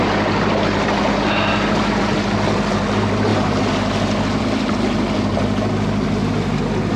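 Evinrude E-TEC outboard motor running steadily as the boat gets under way, a constant hum with a steady hiss of water over it.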